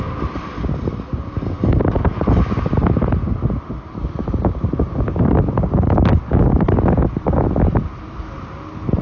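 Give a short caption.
Excavator with a demolition shear tearing into a steel conveyor gallery.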